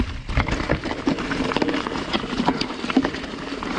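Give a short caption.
Mountain bike rattling and clattering down a steep, rough dirt trail, with frequent sharp knocks as the wheels hit roots and rocks, over a steady low tone.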